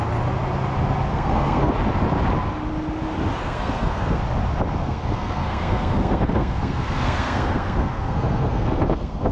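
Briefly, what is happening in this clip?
1974 Ford Gran Torino Elite's V8 running as the car drives along, with steady road and tyre rumble and wind rushing over the microphone.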